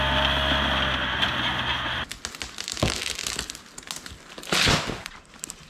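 Snowmobile engine running steadily, cut off suddenly about two seconds in. Then a tree being felled: scattered cracks of wood and a short crash about four and a half seconds in.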